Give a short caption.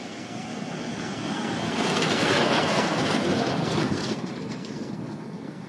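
A four-wheel drive towing a camper trailer drives past on a sandy track.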